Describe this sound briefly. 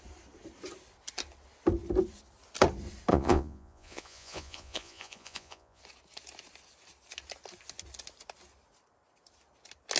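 A foil-lined coffee bag crinkling as it is handled and rolled, with sharp knocks and rattles as whole coffee beans are poured into a hand coffee grinder.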